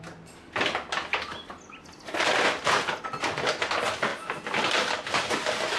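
Dry short-grain Kaima rice pouring and rattling into a plastic mixing bowl, with the plastic rice bag crinkling. It comes in irregular rushes, loudest about two seconds in.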